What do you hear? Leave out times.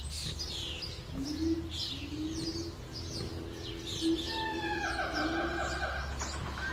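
Several birds calling at once.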